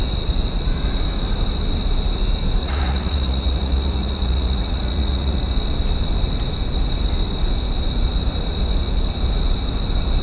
22:30 Film and Television Institute, Pune, India - back garden ambience
operating artist: Sukanta Majumdar
25 February 2022, 22:30